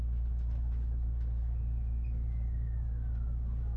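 Steady low hum inside a JR West electric commuter train standing at a station platform. A few faint clicks and a faint whistle that falls in pitch about halfway through sit over the hum.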